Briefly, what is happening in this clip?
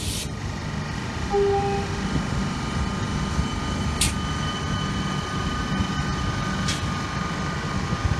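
Three-car Siemens Nexas electric suburban train pulling away from the platform, its traction equipment giving a steady whine over a low rumble.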